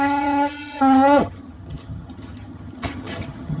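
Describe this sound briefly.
Cordless oscillating multi-tool running with a steady buzzing tone as its blade cuts into foam.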